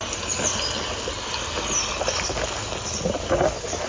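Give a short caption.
Diesel running from a drum through a hose into a tractor's fuel tank: a steady, faint trickling.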